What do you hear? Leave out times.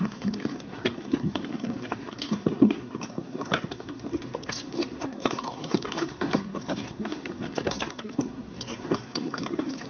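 Close-miked ASMR eating sounds: a dense, continuous run of small wet clicks and smacks from food being chewed and handled.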